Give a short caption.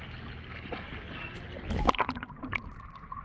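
Pool water sloshing and splashing right at the microphone as a swimmer moves through it.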